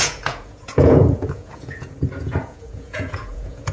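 A rolling pin pressed and rolled over pastry laid across fluted metal tart tins, so the tin rims cut through the dough, with scattered light knocks and clatter of the metal tins. The loudest knock comes about a second in.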